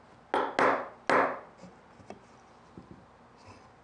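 Sharp wood-on-wood knocks: a wooden marking gauge tapped against the wood to shift its setting by 1.5 mm. Three knocks come close together about half a second in, then two more near the end.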